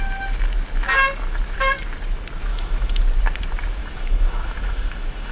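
Bicycle disc brakes squealing in three short, steady-pitched bursts, the first higher than the other two, typical of wet brakes. Underneath runs the steady low rumble of the fat-tyre ride over gravel, with a few sharp clicks about three seconds in.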